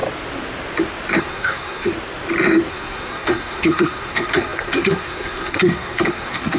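A cat licking and mouthing the edge of a cardboard box: faint, irregular clicking and rasping of tongue and teeth on cardboard.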